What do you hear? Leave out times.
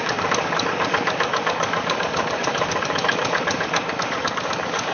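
Kubota RD85 single-cylinder diesel of a Quick G1000 Boxer two-wheel hand tractor running steadily under load as it works through deep rice-paddy mud, with a rapid, even firing beat.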